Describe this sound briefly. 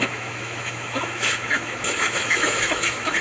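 A flock of ducks feeding on grain spread on concrete: many short, irregular clicks of bills pecking at the ground, with brief soft quacks scattered among them.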